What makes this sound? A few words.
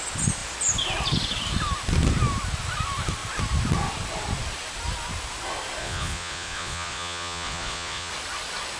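wind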